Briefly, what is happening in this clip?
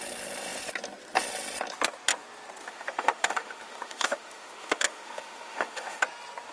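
Scattered clicks, taps and knocks of wooden frame pieces and metal bar clamps being fitted and adjusted by hand.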